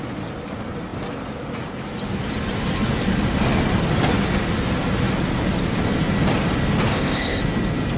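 Street tram running at the stop with a steady low rumble that grows louder about two seconds in, and a thin, high steel-wheel squeal over the last few seconds.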